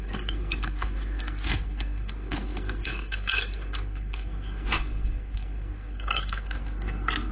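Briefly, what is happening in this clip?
Thin sheet-metal bell housing dust shield being handled and offered up for fit, making light irregular clicks, taps and scrapes.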